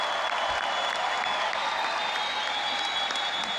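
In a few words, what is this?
crowd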